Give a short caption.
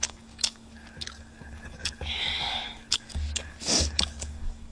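Close-up eating sounds: many sharp, wet mouth clicks and smacks while chewing tteokbokki and biting into a soft, moist flat dumpling.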